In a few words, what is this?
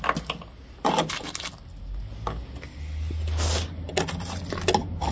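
screwdriver scraping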